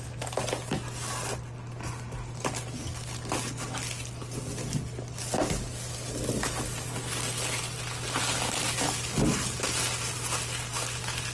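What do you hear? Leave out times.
Plastic shrink wrap being cut and peeled off a cardboard box: irregular crinkling and tearing rustles with scattered sharp crackles.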